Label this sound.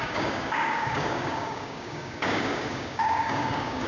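table tennis ball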